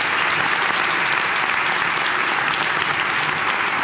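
An audience of a few hundred people applauding, steady dense clapping.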